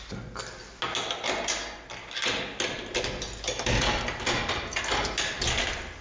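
Irregular clicks, knocks and scrapes of things being handled, with a louder knock near the end.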